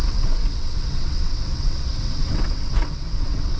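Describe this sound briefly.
Car being driven on a rough mountain road.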